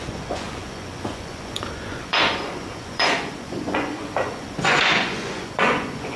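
Steel flat-bar pieces and a homemade welder's mechanical finger being set down and positioned on a metal work surface: a string of sharp metal clanks and taps with short ringing, the loudest in the second half.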